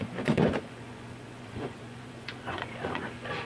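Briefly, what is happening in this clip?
Metal latches of a hardshell guitar case being snapped open.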